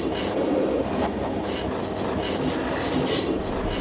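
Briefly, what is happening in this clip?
Metro train rushing past.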